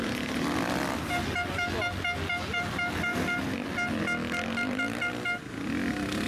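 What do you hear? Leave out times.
Enduro dirt bike engines running and revving, their pitch rising and falling.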